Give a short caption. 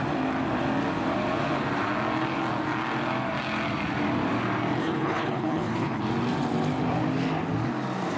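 A pack of BriSCA F1 stock cars' V8 engines racing, revving up and down as they pass through the bends of a shale oval.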